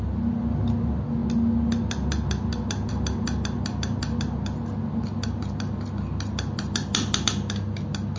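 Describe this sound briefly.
Metal palette knife working through thick wet acrylic paint on a hard surface, making a quick run of sharp clicks and wet smacks.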